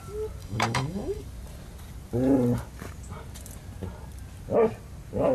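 A dog barking and whimpering in four short calls, the first rising in pitch about a second in.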